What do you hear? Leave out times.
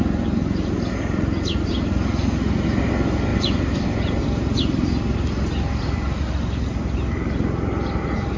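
Outdoor ambience under a steady low rumble.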